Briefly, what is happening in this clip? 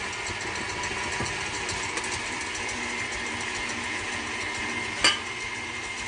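KitchenAid Artisan stand mixer running steadily, its wire whisk beating a cream mixture in the stainless steel bowl: an even motor whine with a couple of steady tones.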